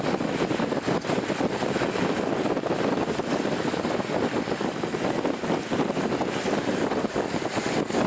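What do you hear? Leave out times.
Strong wind rushing across the microphone: a loud, steady wash of noise.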